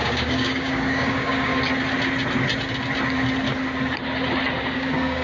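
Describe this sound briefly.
Hydraulic excavator's diesel engine running steadily under load as seen from the cab while the bucket digs and lifts stones.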